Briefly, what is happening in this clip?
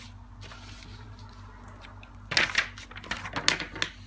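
Sheets of paper rustling and slapping as they are lifted, flipped and laid on a desk, in a few short bursts.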